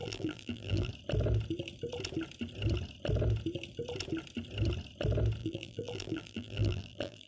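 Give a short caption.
Muffled water sounds heard through a submerged camera.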